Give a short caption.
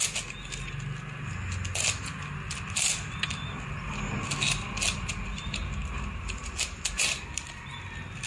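Layers of a plastic 9×9 cube being turned by hand.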